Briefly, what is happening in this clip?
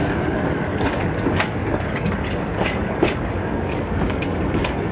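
Small 18-inch gauge train of open manrider wagons behind a battery-electric locomotive, running along the track: a steady rattle of wheels on rails, scattered through with frequent clicks and knocks, heard from aboard the wagon.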